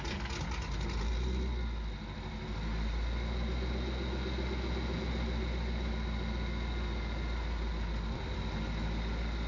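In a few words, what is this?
car engine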